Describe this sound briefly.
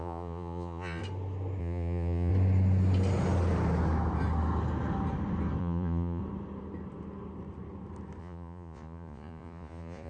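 Road traffic going by on an interstate highway.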